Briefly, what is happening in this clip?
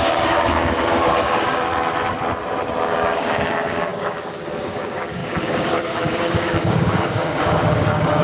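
Sikorsky S-70 Firehawk helicopter lifting off and climbing away overhead.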